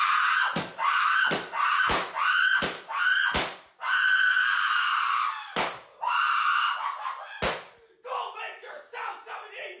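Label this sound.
screaming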